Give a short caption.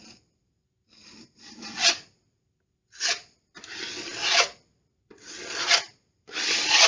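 Metal filling knife scraping over a plaster wall around a socket box, pressing filler into the gaps and wiping the excess off the surface. It begins with light taps and short strokes.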